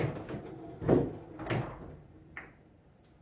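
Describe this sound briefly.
Nine-ball break shot on a pool table.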